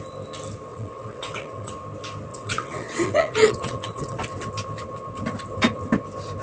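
People eating masala noodles with chicken: many small wet clicks from chewing and lip-smacking over a faint steady hum. A short voice-like noise comes about halfway through.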